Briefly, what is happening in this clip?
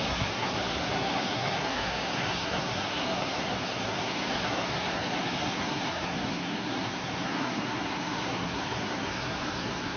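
Steady, unbroken rushing of Lingmala Falls' water.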